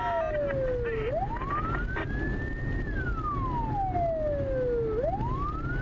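Police car siren wailing in slow cycles, each a quick rise followed by a long, slow fall in pitch, over the steady low rumble of cars driving at speed.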